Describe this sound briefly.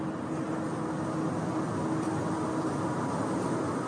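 Metro train running, a steady rumble with a constant low hum throughout.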